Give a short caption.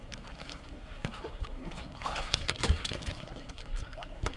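Hooked catfish splashing and thrashing at the surface beside a kayak. There are scattered sharp knocks and several louder splashy surges over a low rumble.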